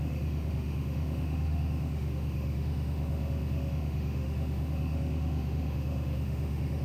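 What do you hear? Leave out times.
1973 Ford Bronco engine, fed by a freshly installed Holley Sniper 2 throttle-body fuel injection system, idling steadily.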